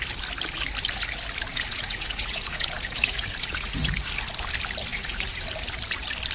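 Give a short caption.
Small forest stream flowing steadily: a constant trickling rush of water with many small splashes.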